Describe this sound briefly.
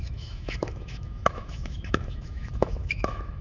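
Pickleball paddles striking a hollow plastic ball in a fast exchange at the net.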